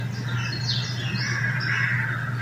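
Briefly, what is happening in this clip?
Birds chirping and calling, many short faint calls, over a steady low hum.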